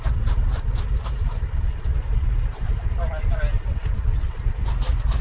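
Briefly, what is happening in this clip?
Van doors and parcels being handled: a run of knocks and clicks over a low rumble of wind on the camera microphone.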